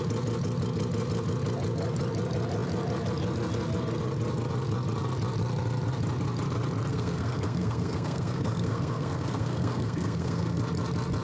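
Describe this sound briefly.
A Mazda RX-7 Group B's naturally aspirated 13B twin-rotor Wankel engine idling steadily at about 2,000 rpm, with a fast, even, choppy pulse.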